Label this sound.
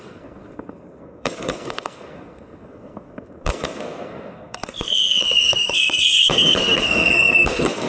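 fireworks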